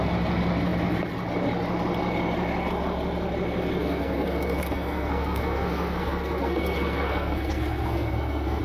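A tow truck's engine idling steadily, with a couple of light knocks about a second in.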